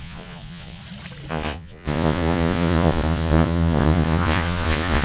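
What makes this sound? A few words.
boat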